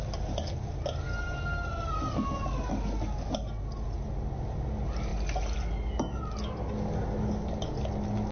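Wet gram-flour batter squelching as a hand mixes it in a steel bowl, over a steady low hum, with a few faint wavering tones in the background. The sound cuts off suddenly near the end.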